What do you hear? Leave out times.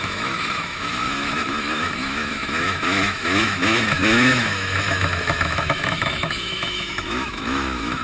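Honda CR250 two-stroke motocross engine revving up and falling back again and again as the bike is ridden over the course, with wind noise on the helmet-camera microphone.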